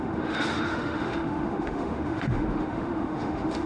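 Steady hum of bench test equipment running, the cooling fans of a bench power supply and oscilloscope, with a single knock about two and a half seconds in as the circuit board is handled.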